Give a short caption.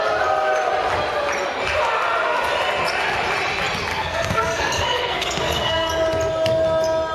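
Basketball game in an echoing gymnasium: the ball bouncing on the wooden court, with voices of players and onlookers shouting and calling all through.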